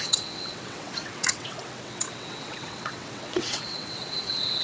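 A few brief, scattered splashes and drips of water from a hooked eagle ray flapping at the surface, between stretches of quiet.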